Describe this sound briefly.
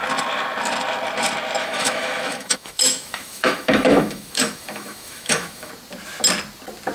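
Steel jaws of a three-jaw lathe chuck clinking and knocking as they are pulled out and fitted into the chuck body.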